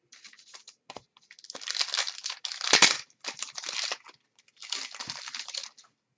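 Hands handling trading cards and a crinkly pack wrapper: dry rustling and crinkling in two long bursts, loudest about two and a half seconds in, with small clicks of cards around them.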